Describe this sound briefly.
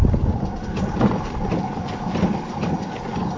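Makita battery-powered wheelbarrow driving over rough ground.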